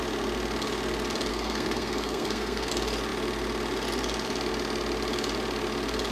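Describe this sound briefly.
Super 8 film projector running, a steady mechanical whir and clatter from its motor and film transport.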